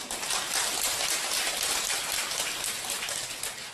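Audience applauding: a dense patter of many hands clapping that starts suddenly and dies away near the end.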